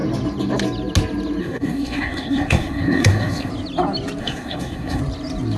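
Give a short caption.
Heavy knife chopping raw meat on a wooden stump block.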